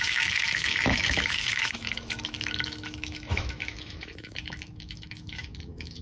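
Perch fillets frying in hot oil, a steady sizzle that drops away sharply about one and a half seconds in, leaving faint crackling.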